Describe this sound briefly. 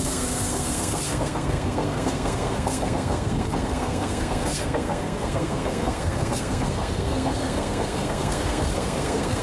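Durango & Silverton narrow-gauge train rolling steadily along the rails, a continuous rumble of wheels and cars.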